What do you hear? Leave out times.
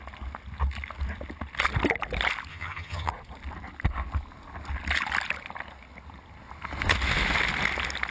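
Whitewater of a large breaking set wave churning over and around a board-mounted waterproof camera held under in the surf.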